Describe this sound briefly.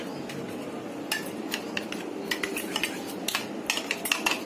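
Kitchen utensils clinking.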